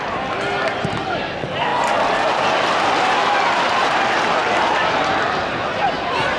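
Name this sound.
stadium crowd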